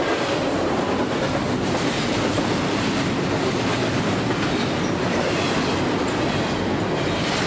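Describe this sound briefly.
Double-stack intermodal freight train passing close by at speed: a steady, loud rumble of steel wheels on rail with rapid repeated clicks as the wheels cross rail joints.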